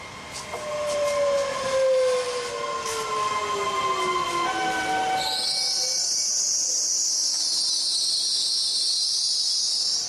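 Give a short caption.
Trenitalia Pop electric multiple units (Alstom Coradia Stream) running through the station.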